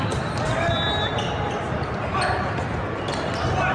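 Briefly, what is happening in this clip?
Volleyball rally in a large reverberant hall.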